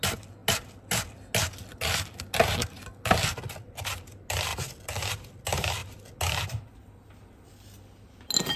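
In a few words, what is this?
knife chopping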